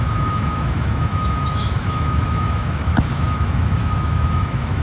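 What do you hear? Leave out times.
Mini Bic lighter being struck to light Esbit solid-fuel tablets in a pocket stove.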